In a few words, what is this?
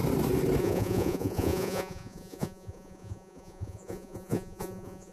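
box cutting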